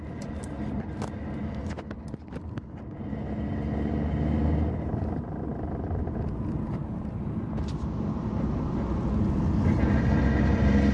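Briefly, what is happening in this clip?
Car engine and drivetrain running at low revs while driving, heard inside the cabin, with a transmission noise that shows up only below 2000 rpm.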